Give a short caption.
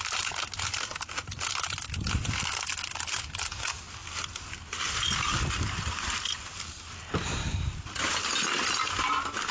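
Dumpster contents being rummaged through: scattered clinks, rattles and crinkles of boxes and store goods being moved about, with gusts of wind buffeting the microphone now and then.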